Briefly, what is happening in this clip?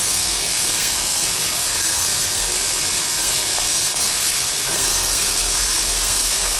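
Danish F class 0-6-0T steam tank locomotive standing with steam up, hissing steadily.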